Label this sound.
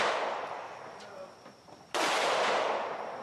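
pistol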